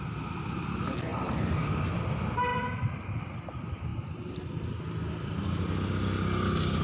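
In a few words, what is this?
road traffic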